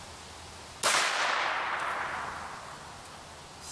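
A single 9mm gunshot from a 16-inch-barrel carbine about a second in, a sharp crack followed by an echo that fades over about two seconds.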